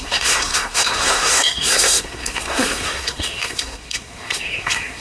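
Eating utensils clinking and tapping against dishes during a meal: many small scattered clicks, with two brief ringing chinks about one and a half seconds in.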